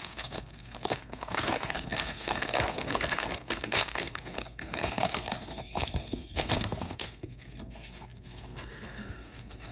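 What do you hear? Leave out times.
Wax-paper wrapper of a 1985 Topps football pack being torn open and crinkled by hand.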